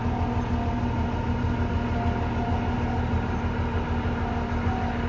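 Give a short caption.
KiHa E130 series diesel railcar standing with its engine idling: a steady low throb under a constant hum.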